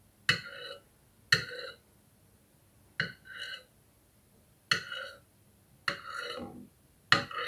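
A metal spoon scraping across a porcelain plate as it is dragged through sauce: six short, faint scrapes at uneven intervals, each starting sharply and fading quickly.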